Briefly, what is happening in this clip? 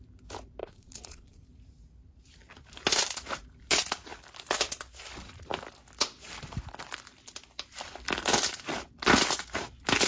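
A thick, juicy jelly slime squished and kneaded by hand, giving clusters of crackling bubble pops in bursts with quieter squishing between.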